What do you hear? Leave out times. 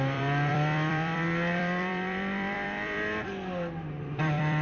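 1989 Mazda Miata's 1.6-litre four-cylinder engine pulling up through the gears with no clutch in use. The revs climb.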